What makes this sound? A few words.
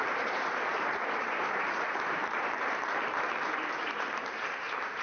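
applause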